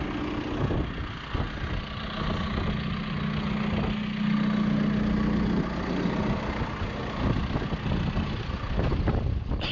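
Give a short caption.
John Deere 310SK backhoe's diesel engine idling steadily, growing louder.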